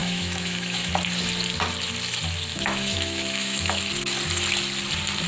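Diced vegetables in sweet and sour sauce sizzling in a nonstick frying pan over high heat while a wooden spatula stirs them, with scattered light knocks of the spatula against the pan.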